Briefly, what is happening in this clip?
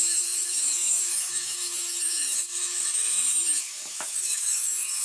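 Angle grinder with an abrasive disc grinding paint and rust off a metal vise body: a steady motor whine under a loud high grinding hiss, dipping briefly a few times as the disc eases off the work.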